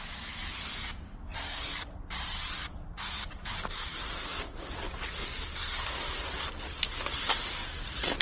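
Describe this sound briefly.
Aerosol spray paint cans hissing against a wall in a run of short and longer sprays, each cut off by a brief pause, over a steady low rumble.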